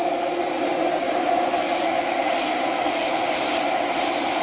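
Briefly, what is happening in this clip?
Cabin noise of a Thomson-East Coast Line CT251 metro train running between stations in its tunnel: a steady rumble and hum of wheels and running gear, holding an even level.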